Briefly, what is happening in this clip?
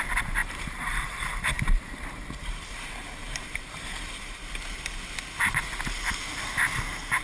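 Snowboard sliding over snow, a steady scraping hiss of the board's base and edges. A few sharp knocks from the camera being bumped.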